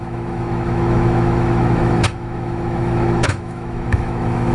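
Microwave oven running with a steady hum as a bag of popcorn heats, with single kernels popping sharply about two seconds and three and a half seconds in and a fainter pop a little later: the popping is just getting under way.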